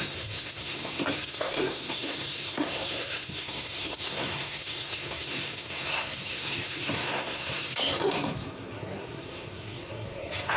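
Sliced ivy gourd (kovakkai) sizzling in oil in a pan while a spatula stirs and scrapes it, with short knocks against the pan. The sizzle drops lower after about eight seconds, and there is one more knock near the end.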